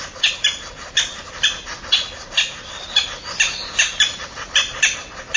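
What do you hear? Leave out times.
Japanese green woodpecker nestlings begging from inside the nest hole.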